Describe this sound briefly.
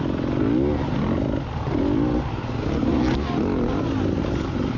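Enduro motorcycle engine revving up and down over and over in short bursts of throttle, as on a tight SuperEnduro course.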